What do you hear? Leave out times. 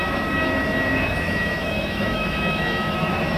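Airbus A321neo jet airliner running steadily: a constant high whine over a low rumble, with a couple of brief knocks.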